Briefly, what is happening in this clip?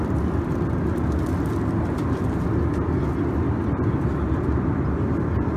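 Steady roar of an Airbus A321's engines and airflow heard inside the passenger cabin in flight, deep and even.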